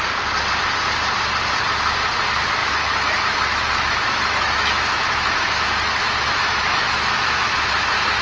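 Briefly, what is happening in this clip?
A vehicle engine running steadily at a constant pitch, with a continuous hiss over an uneven low hum.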